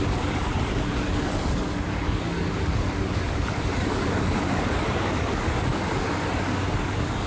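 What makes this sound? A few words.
surf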